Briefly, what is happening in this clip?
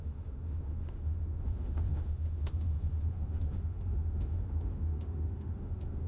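Cabin noise of a Jaguar I-PACE electric car driving: a steady low tyre and road rumble.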